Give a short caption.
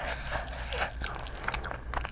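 A person eating with the hand: biting into and chewing spicy roasted chicken, with many small crunches and clicks.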